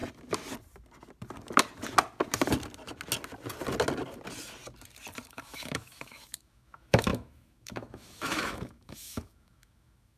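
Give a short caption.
A flat iron being handled in its black cardboard box and plastic tray.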